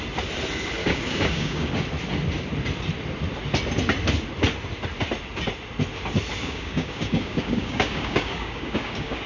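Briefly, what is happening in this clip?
Indian Railways ICF passenger coach rolling at speed: a steady rumble with the wheels clicking over rail joints.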